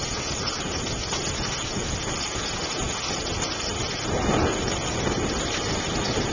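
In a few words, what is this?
rain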